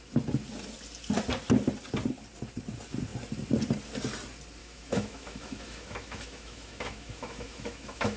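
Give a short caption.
Water running and sloshing in a plastic 5-gallon bucket as it is rinsed out at a kitchen sink, with repeated knocks and thuds of the bucket against the sink.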